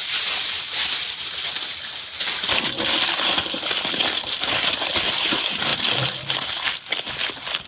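Aluminium foil crinkling and crackling as it is scrunched and crimped by hand around a food parcel, stopping suddenly about a second before the end.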